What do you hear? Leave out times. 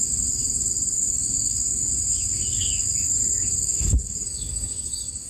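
A steady, shrill chorus of insects, with many short, faint, high chirps over it: plausibly the begging calls of long-tailed shrike nestlings being fed.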